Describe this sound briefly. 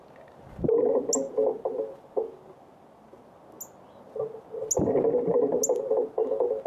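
Short, sharp, high-pitched bird chip notes repeated irregularly, broken by three louder spells of close, low rattling and clattering noise.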